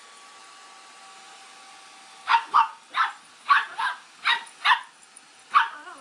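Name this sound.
dog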